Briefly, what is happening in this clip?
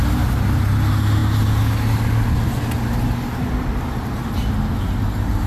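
Road traffic passing.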